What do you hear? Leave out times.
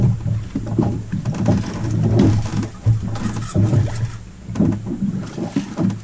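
Wind buffeting the microphone on an open boat at sea, a low rumble that rises and falls in irregular gusts, with water slapping against the hull.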